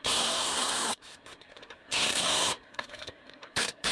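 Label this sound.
MIG welder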